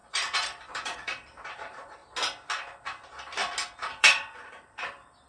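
Steel U-bolts and hardware clinking and knocking against the steel front crossmember of a Model A chassis as they are worked into place by hand to mount the front spring, in an irregular run of sharp metal clicks, the loudest about four seconds in.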